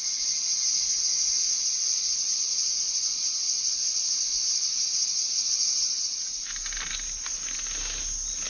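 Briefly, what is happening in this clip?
Cicadas droning in a dense, steady, high-pitched chorus from the surrounding trees.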